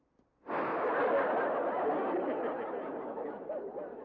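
Sitcom laugh track: a crowd of recorded audience laughter comes in suddenly under a second in and slowly dies down toward the end.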